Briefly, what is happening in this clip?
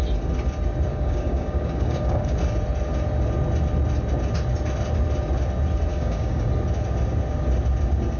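Bombardier Traxx BR 186 electric locomotive running with a freight train, heard from inside the cab: a steady low rumble of wheels on rail under a steady electric whine, with a few sharp clicks.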